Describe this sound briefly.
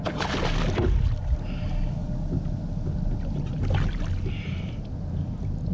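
Water sloshing and splashing against the side of a kayak on open sea, over a steady low rumble.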